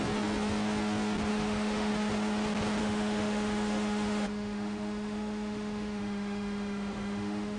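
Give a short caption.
Sport motorcycle engine held at steady high revs.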